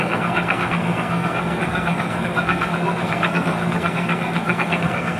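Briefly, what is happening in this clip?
Large band sawmill running steadily: a constant machine drone with a fast, even pulse, unchanging throughout.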